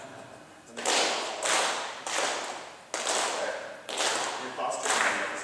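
A group of men hissing out short, sharp breaths together in a steady rhythm, about eight of them, starting about half a second in: a choir breathing warm-up led by the conductor's hands.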